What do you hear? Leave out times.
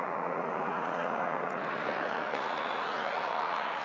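Road traffic going by: a steady rush of tyre and engine noise from passing vehicles, swelling and easing a little.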